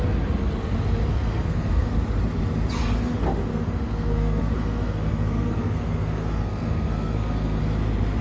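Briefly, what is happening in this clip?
Sumitomo SH210-6 hydraulic excavator's diesel engine running steadily under working load, its note dipping briefly now and then.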